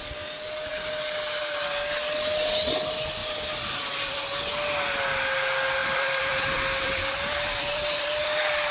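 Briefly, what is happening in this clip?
Angle grinder running steadily as it strips paint from steel bar.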